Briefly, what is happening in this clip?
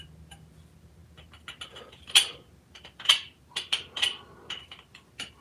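Hand file scraping across the cut end of a small square steel tube.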